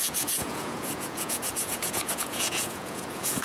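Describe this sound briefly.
Cloth rag wiping and rubbing over the frame and trigger guard of a Smith & Wesson 360SC revolver, a run of faint, quick scratchy strokes as dirt is cleaned from around the trigger guard.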